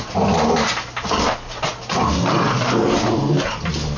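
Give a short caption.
A springer spaniel and a Jack Russell terrier play fighting, growling in bursts.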